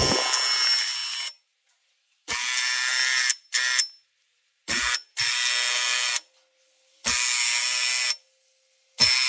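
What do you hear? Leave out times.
Pneumatic dot peen marking machine stylus hammering into a metal tube.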